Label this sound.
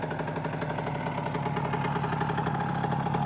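motorcycle engine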